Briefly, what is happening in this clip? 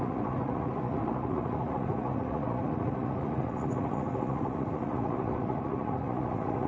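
Logan 825 metal lathe running steadily, its motor, belt drive and spindle whirring as the cutter turns a piece of chisel steel.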